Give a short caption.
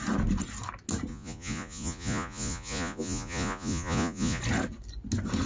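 Ink pad tapped and rubbed against a silicone baking tray.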